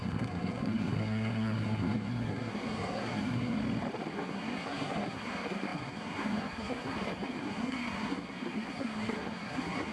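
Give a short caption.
BMW R1250GS boxer-twin engine running at low speed while the heavily loaded motorcycle rolls over loose gravel, with tyre noise on the stones and wind on the helmet microphone.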